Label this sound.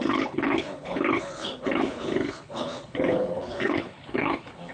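piglet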